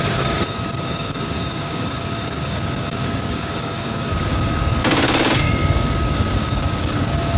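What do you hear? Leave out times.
Door-mounted .50-caliber machine gun on a UH-1Y Venom helicopter firing bursts, heard from inside the cabin over the helicopter's steady turbine and gearbox whine.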